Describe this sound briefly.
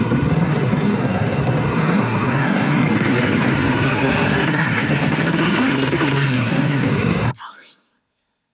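Several dirt bike engines revving hard, their pitch rising and falling as they pull through deep mud.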